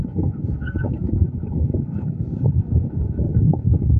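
Backhoe loader's engine running as it drives off across the site, mixed with wind buffeting the microphone in an uneven low rumble.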